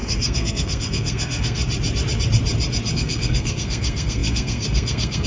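Cicadas buzzing in rapid, even pulses over a low steady rumble.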